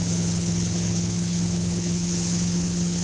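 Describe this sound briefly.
Motorboat engine running at a steady pitch while towing a rider, over the rush of water from the wake.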